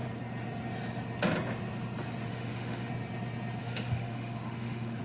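Metal loaf pans set down on a wire oven rack: a sharp clank about a second in, then fainter knocks later, over a steady hum.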